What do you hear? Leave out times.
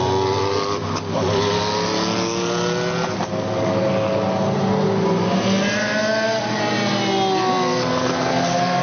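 Race car engines, several cars passing one after another at full speed. The engine notes repeatedly rise and fall in pitch, with no let-up between cars.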